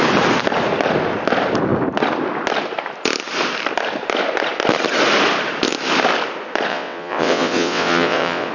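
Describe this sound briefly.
Evolution Fireworks 'Skyline on Fire' firework battery firing in quick succession: a near-continuous run of launch thumps, bangs and dense crackling from the bursting stars.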